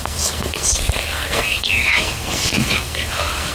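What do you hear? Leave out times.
Whispering close to the microphone, hushed and breathy, in short phrases throughout, with a few sharp clicks in between.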